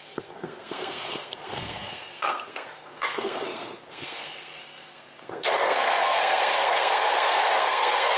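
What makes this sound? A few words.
food chopper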